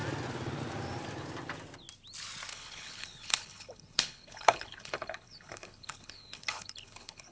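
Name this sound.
birds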